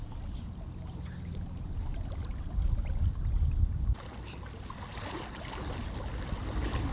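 Flowing river water with a low rumble. About halfway through the sound changes abruptly to closer splashing of legs wading through shallow river water.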